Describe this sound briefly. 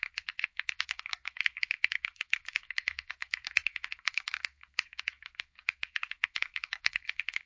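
Continuous touch-typing on an SPM AL66A full-aluminium 66-key mechanical keyboard with high-PBT Soulcat keycaps: a dense, steady stream of key clacks.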